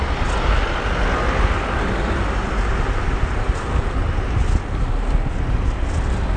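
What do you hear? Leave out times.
Street traffic heard from a moving bicycle.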